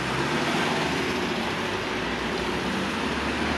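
Steady road-traffic noise of cars on a city street, with a low engine hum underneath.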